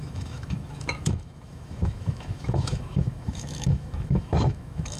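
A socket wrench ratcheting and clunking on the crankshaft nut of a seized 2003 Mercury 3.3 hp two-stroke outboard, worked back and forth to force the rust-frozen piston and crankshaft to turn. It makes a series of irregular knocks and clicks, several in the second half.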